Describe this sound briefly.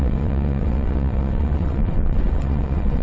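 Cabin sound of a 2020 SsangYong Rexton Sports pickup driving on the highway: its diesel engine and the road noise make a steady low rumble that swells a few times.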